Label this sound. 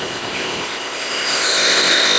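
road traffic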